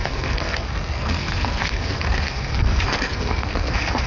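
A German Shepherd splashing in floodwater as it searches for a lost ball: irregular small splashes and sloshes over a steady rushing noise.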